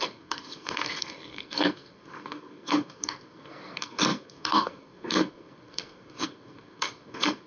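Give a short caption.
Hands squeezing and folding sticky slime studded with foam beads in a glass dish: irregular wet squelches and sharp sticky pops, with softer crackling in between.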